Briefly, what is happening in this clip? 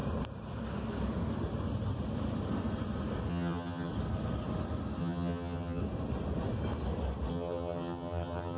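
Steady low road rumble and wind noise from a car driving at speed.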